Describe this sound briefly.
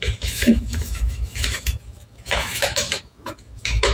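Craft paper being folded and creased by hand, faint rustling with short irregular crackles throughout, over a low steady hum.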